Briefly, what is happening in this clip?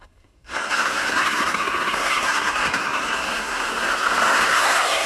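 Plastic toy vehicles pushed by hand over rough wooden logs, their wheels making a grinding scrape on the wood in several stretches broken by short pauses.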